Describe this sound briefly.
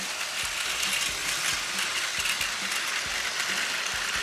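Several battery-powered Plarail toy trains running on plastic track: a steady whir of small motors and gears with the clatter of wheels on the track.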